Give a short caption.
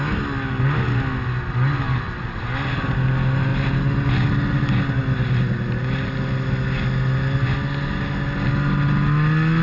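Tuned 2008 Ski-Doo Summit 800 two-stroke snowmobile engine working through deep powder.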